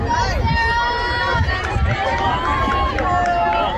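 Several spectators shouting and cheering from the infield, with long drawn-out calls overlapping one another, over a low rumble.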